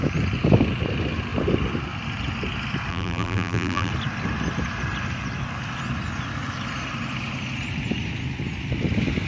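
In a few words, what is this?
wind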